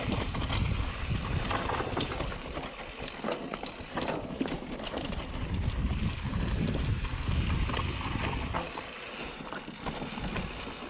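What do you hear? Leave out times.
Canfield mountain bike ridden over a dirt and gravel trail: tyres crunching and rumbling over the ground, with frequent clicks and knocks as the bike rattles over stones.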